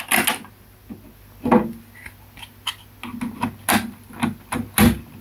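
Clicks and clunks from a Nakamichi Cassette Deck 1 as its controls and cassette door are worked by hand: about half a dozen separate mechanical clicks, the loudest a sharp clunk near the end, over a faint low hum.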